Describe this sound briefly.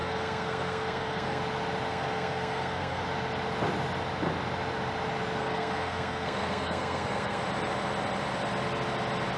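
Heavy diesel demolition machinery running steadily at a working pitch, with engine and hydraulic tones that shift up and down a few times.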